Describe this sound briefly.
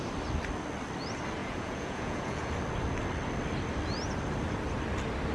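Steady outdoor background rush, like wind and distant traffic.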